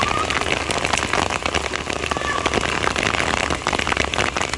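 Heavy rain falling steadily, with a dense, continuous hiss full of sharp drop clicks as it hits concrete rooftops and standing water.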